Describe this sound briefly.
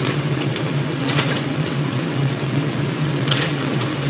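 Steady low mechanical hum, with a few short crinkles and clicks scattered through it.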